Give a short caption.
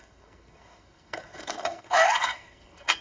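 A steel spoon stirring marinated chicken in a bowl.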